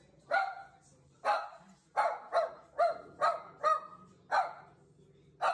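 Cavalier King Charles Spaniel barking in alarm: about nine sharp barks at uneven intervals, set off by its owner dressed up in a dog costume.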